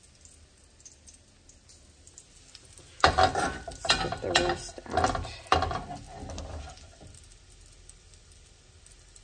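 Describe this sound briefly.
A metal slotted spoon scrapes and clinks against a stainless steel frying pan as crispy chopped bacon is scooped out of its rendered fat, while the hot bacon grease sizzles faintly.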